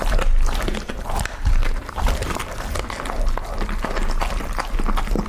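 Two dogs, a Labrador and an Alaskan Malamute, close-miked as they lick and gnaw cooked meat on the bone on a wooden board: a continuous run of wet smacking, licking and irregular chewing clicks.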